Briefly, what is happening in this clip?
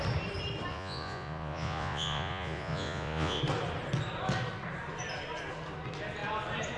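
Players' voices calling out across a large, echoing gymnasium, with sneakers squeaking and footsteps on the hardwood court.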